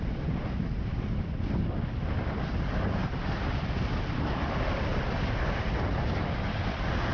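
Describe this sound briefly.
Wind buffeting an action camera's microphone, with the rush of water off a windsurf board as it accelerates from a standstill to speedsailing pace.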